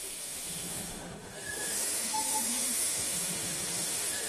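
Steady hiss of escaping steam from a steam locomotive, dipping briefly about a second in and then growing louder.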